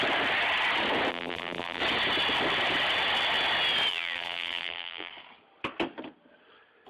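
Power drill driving a self-tapping screw into the metal side of a boat, running loud for about five seconds with its whine falling in pitch just before it stops. Two sharp clicks follow about a second later.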